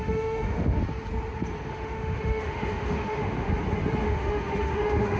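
Tram running along street rails close by: a steady whine over a low rumble of wheels on the track.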